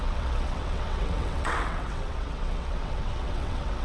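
A plastic table tennis ball bouncing once, about one and a half seconds in: a sharp tick with a short ringing tail. A steady electrical hum runs underneath.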